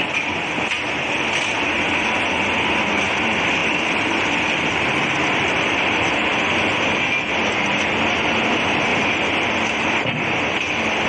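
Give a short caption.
Log debarking machine and chain log conveyor running, a steady, dense mechanical din with no pauses.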